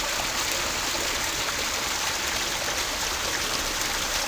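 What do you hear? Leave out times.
Koi pond waterfall, fed by a pump moving about 4,500 gallons an hour, with water cascading over stacked stone and splashing into the pond in a steady rush.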